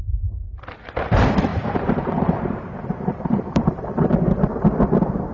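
Thunder: a low rumble, then a sharp crack a little over half a second in that rolls on as a long, crackling rumble.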